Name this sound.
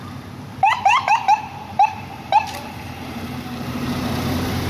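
siren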